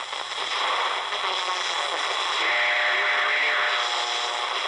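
Shortwave static and buzzing interference from a Redsun RP300 portable receiver's speaker as it is tuned up through the 31 m band, between stations. A little over halfway through, several steady tones sound above the hiss for about two seconds.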